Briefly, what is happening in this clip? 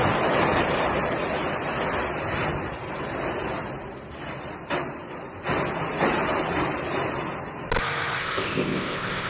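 Wind buffeting a phone microphone outdoors.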